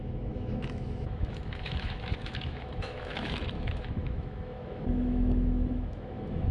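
Steel chain clinking and rattling as it is handled over heavy rubber belting, over the steady hum of a Kubota skid steer's engine running. A louder low hum lasts about a second, about five seconds in.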